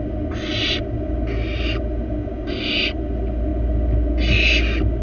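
Barn owl nestlings giving their hissing, snoring begging calls: four separate hisses of about half a second each, the last the loudest, over a steady low hum.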